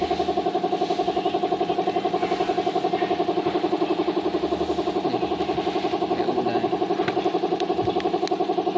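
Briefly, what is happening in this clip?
A small engine or motor running steadily at one speed, a constant hum with a fast, even pulse, and a few light knocks over it.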